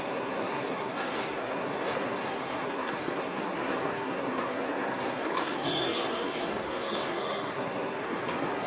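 Steady hiss of background room noise, with a few faint clicks and a brief high, thin squeak about five and a half seconds in.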